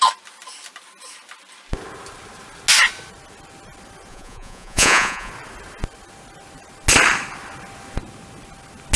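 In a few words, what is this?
rifle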